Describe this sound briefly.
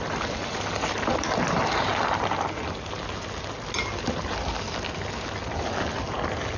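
Pot of beef pulao rice simmering with a steady bubbling hiss as the last of its cooking water boils off, the rice nearly dry. A metal spoon stirs through the rice and knocks on the pot.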